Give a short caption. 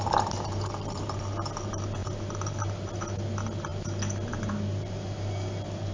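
Thick tomato sauce pouring from a stainless steel pot into glass jars: a soft, wet pour with faint drips.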